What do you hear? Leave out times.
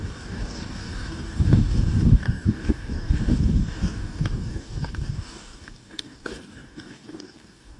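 Wind buffeting the microphone of a camera on a moving bicycle in irregular low gusts, over a steady hiss of tyres rolling on asphalt.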